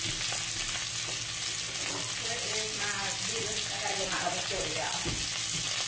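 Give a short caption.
A steak searing in butter and pan juices in a cast-iron skillet, sizzling steadily with small crackling pops.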